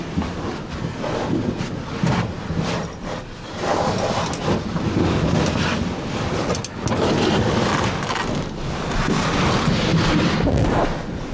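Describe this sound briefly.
A caver's suit and hauled bag scraping, rustling and knocking against rock while squeezing through a narrow cave passage: irregular scuffs and bumps, with louder knocks now and then.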